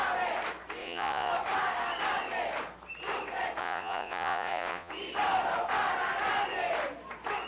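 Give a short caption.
A crowd chanting a slogan in unison.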